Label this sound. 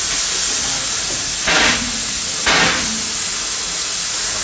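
water filling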